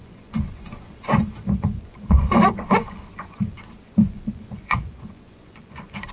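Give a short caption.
Irregular knocks and thumps on a plastic kayak hull with water slapping against it, as a caught king mackerel and fishing rods are handled on board.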